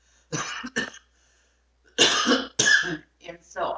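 A person coughing in short fits: two coughs about half a second in, then two louder ones a little after two seconds, with a little voice near the end.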